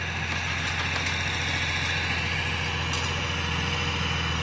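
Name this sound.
tractor engine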